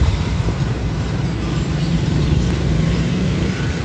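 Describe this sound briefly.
Steady road traffic rumble, a continuous low noise of motor vehicles.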